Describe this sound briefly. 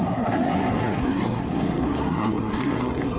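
Jet aircraft flying past: a loud steady roar.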